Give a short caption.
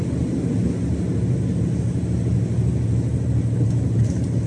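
Iveco Stralis 570XP truck's Cursor 13 straight-six diesel running steadily at motorway speed, a low drone with road rumble.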